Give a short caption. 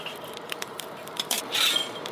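Light metallic clinks of tongs shifting iron in the coal forge.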